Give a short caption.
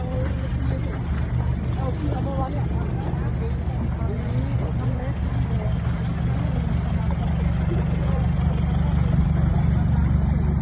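A vehicle engine idling steadily.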